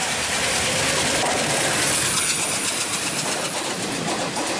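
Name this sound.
passing train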